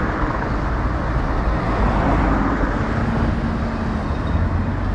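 Busy road traffic: vehicles passing close by one after another, a continuous rush of engines and tyres that swells and eases as each goes past.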